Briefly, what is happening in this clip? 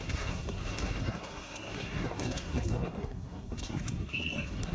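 Downhill mountain bike ridden fast down a dirt course, heard from a bike-mounted action camera: wind rushing over the microphone, tyres on dirt, and frequent rattling knocks from the bike over bumps. A few short squeals come through now and then.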